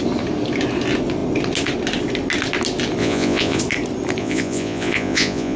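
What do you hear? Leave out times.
Plastic and foil snack packets crinkling and crackling in the hands as they are handled and torn open.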